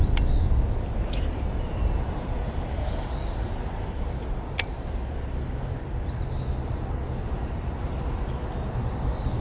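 Steady low rumble of highway traffic, with a bird repeating a short high call about every three seconds and a few sharp clicks.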